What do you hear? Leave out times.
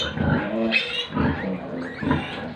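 A sow and her nursing piglets grunting in a run of short calls.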